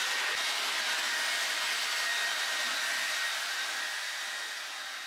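Hair dryer running steadily: a whooshing hiss of air with a faint high whine, gradually fading toward the end. There is a brief tap about half a second in.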